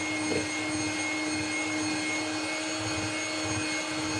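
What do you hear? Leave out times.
Electric hand mixer running steadily at a constant pitch, its beaters whipping cream stiff in a metal bowl.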